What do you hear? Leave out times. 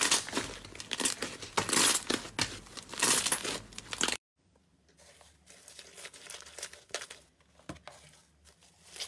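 Hands squeezing and kneading slime: a dense run of sticky clicks, pops and crackles.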